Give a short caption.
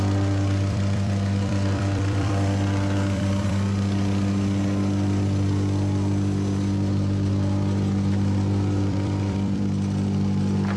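An engine running steadily with a constant deep hum that holds one pitch throughout.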